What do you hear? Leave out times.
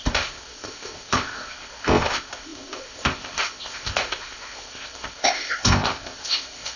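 A string of about ten irregular household knocks and clunks.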